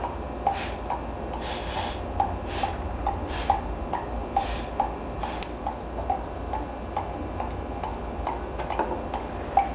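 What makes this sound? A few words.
ticking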